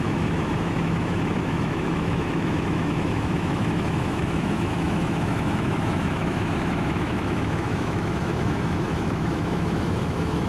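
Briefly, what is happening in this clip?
Fire truck diesel engine running steadily, a loud continuous engine noise with a low hum.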